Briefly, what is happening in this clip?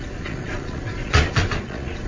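A few separate light knocks and clicks of small objects being handled and set down on a hard surface.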